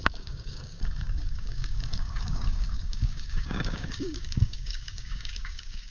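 Water rushing and sloshing with a heavy low rumble, broken by a few sharp clicks.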